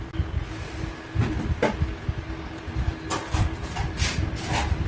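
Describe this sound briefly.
Felt-tip markers scratching in short strokes on notebook paper, with paper being handled, over a faint steady hum.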